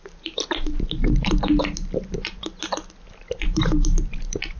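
Close-miked water ASMR mouth sounds: water moved and swallowed in the mouth, with many wet smacks and clicks. It is louder about a second in and again near four seconds.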